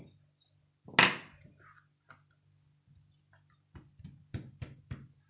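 Thin wooden rolling pin working a ball of dough flat on a pastry mat with soft thumps, then put down with a loud knock about a second in. Near the end, about four soft slaps as the dough sheet is lifted and laid flat on the mat by hand.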